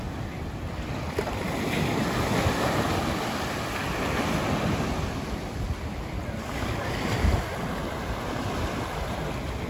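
Small waves breaking and washing up a sandy, pebbly beach in a steady swelling rush, with wind buffeting the microphone.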